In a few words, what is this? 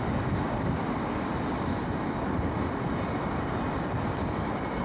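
freight train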